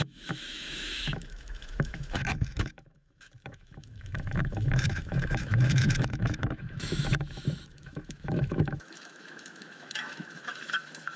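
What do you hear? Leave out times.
Scuba diver breathing underwater through a regulator: stretches of rumbling, gurgling exhaled bubbles alternating with quieter hissing, with several sudden shifts in level.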